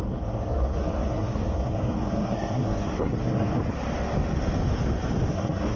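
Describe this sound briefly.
Class 43 HST power car with an MTU 16V4000 diesel engine running under power as the train pulls away, a steady low drone.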